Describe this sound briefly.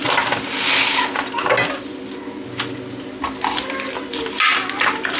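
Thin plastic grocery bag rustling and crinkling loudly as it is pulled off a vacuum-sealed package of pork spareribs.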